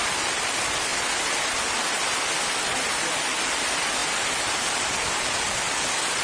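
Heavy rain pouring down on a corrugated metal roof: a dense, steady hiss.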